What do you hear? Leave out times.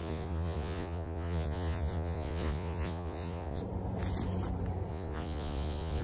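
Crochet hook pulling chunky t-shirt yarn through stitches in single crochet: faint rubbing and scratching of the yarn, with a few soft clicks. A low steady hum sits underneath.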